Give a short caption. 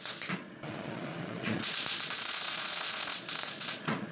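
MIG welder tack-welding a steel exhaust pipe.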